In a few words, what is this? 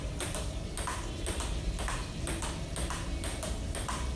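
table tennis ball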